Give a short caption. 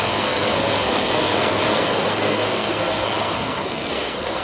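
Road vehicle's engine running at road speed under a steady wash of tyre and wind noise.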